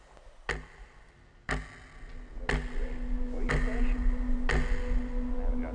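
Wall clock ticking once a second, each tick sharp and clear. A low steady drone swells in behind the ticks from about one and a half seconds in.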